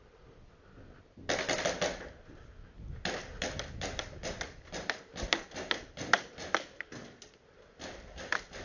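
Airsoft gunfire: a short rapid burst of shots about one and a half seconds in, then a long run of scattered sharp cracks and taps, a few a second.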